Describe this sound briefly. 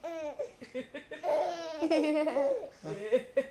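A baby laughing and squealing in a run of high-pitched bursts, with short pauses between them.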